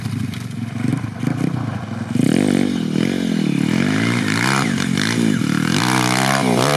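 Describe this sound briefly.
YCF 150 pit bike's single-cylinder four-stroke engine revving, its pitch climbing and dropping over and over as it rides.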